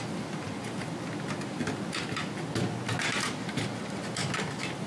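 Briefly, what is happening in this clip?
Light clicks and taps of plastic and metal parts being handled inside a Dell OptiPlex 9020 Micro mini PC.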